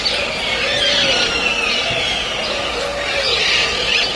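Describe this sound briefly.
Several birds singing at once in a park chorus: a dense run of quick, high, falling whistled notes.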